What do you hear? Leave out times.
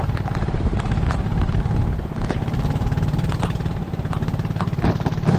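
Small boat engine running steadily.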